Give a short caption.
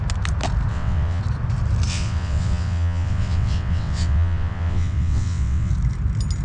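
Eucalyptus-wood fire crackling, with scattered sharp pops over a steady low rumble.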